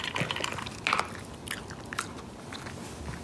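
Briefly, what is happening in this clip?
A Pekingese crunching and chewing dry kibble from a stainless steel bowl: irregular crisp crunches in clusters.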